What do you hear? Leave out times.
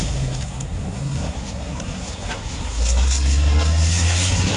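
Motor vehicles running on the street.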